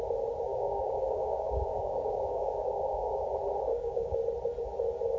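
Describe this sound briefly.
Morse code (CW) signals on the 160-metre band coming from a Kenwood TS-850SAT transceiver: a steady jumble of overlapping keyed tones mixed with band noise. A narrow receive filter squeezes it all into a thin, narrow pitch range.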